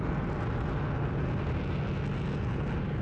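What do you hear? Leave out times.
Test firing of the Bloodhound SSC prototype hybrid rocket with its Cosworth Formula One engine-driven pump: a very loud roar starts abruptly. The engine's whine holds steady.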